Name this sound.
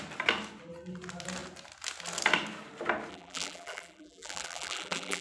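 plastic packaging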